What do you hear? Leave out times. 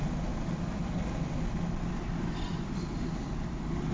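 Steady engine and tyre noise heard inside a vehicle's cabin at highway speed.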